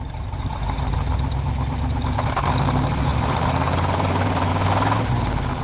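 1956 Ford Thunderbird's 312 cubic-inch Y-block V8 revved, heard at the dual exhaust's outlet in the rear bumper: the engine note rises about a second in, is held for several seconds, and drops back near the end.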